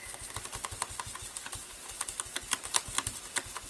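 A small sponge dabbing thick yellow paint through a stencil onto paper: quick, irregular soft taps, several a second, each with a dull thump.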